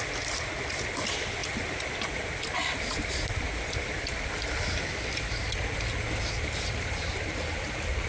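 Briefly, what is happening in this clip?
Close-up eating sounds: biting and chewing boiled chicken, with small wet clicks and lip smacks, over a steady background of running stream water.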